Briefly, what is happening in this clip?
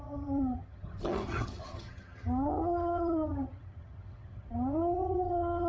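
Fold-eared domestic cat giving three long, drawn-out yowls that rise and fall in pitch.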